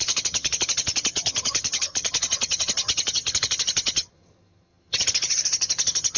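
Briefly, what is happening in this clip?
Eurasian tree sparrow chattering.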